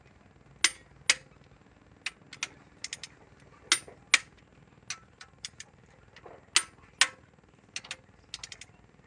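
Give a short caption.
Click-type torque wrench clicking as each cylinder head bolt is tightened.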